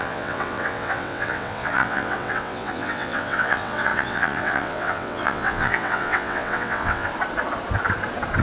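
A chorus of frogs calling, a dense, steady crackle of many quick croaks. A few soft footsteps thud in the second half.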